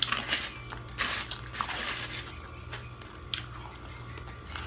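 Chewing and crunching a mouthful of tuna salad filling with red onion, in irregular bursts with a few small clicks.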